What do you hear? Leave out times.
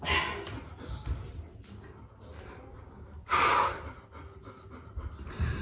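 A man breathing hard after push-ups: irregular heavy breaths and forceful exhalations.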